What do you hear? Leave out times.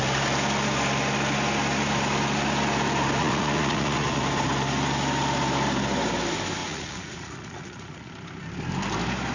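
Kubota L5018 tractor's diesel engine running at working speed while its rotary tiller churns through a flooded rice paddy.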